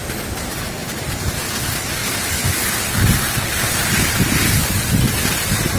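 Wind buffeting the microphone over a steady hiss, with irregular low rumbles from about two and a half seconds in.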